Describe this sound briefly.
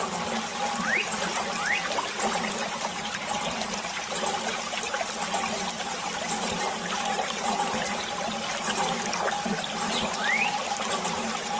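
Water trickling and splashing from a thin plastic tube onto mud-covered plastic toy cars, washing off the mud, with a steady hum underneath.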